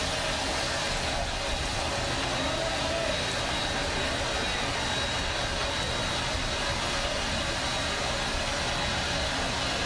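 Steady mechanical rumble and hiss of a live Canadian National steam locomotive being slowly turned on a turntable.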